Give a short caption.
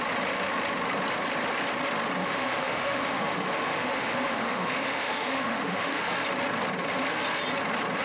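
Chrysler industrial 218 flathead six being cranked over on its starter without firing.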